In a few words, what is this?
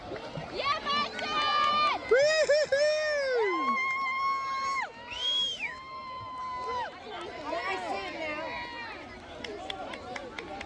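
crowd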